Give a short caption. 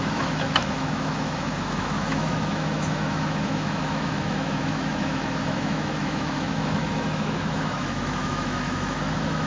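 JCB 3DX backhoe loader's diesel engine running steadily as the backhoe digs.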